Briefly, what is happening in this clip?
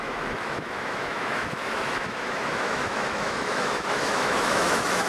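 Road traffic and wind noise heard from inside a moving car.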